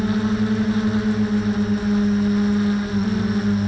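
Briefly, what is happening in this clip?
Quadcopter electric motors and propellers whining, heard close up from the onboard camera.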